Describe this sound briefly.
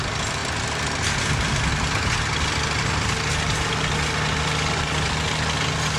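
An engine running steadily under a loud hiss.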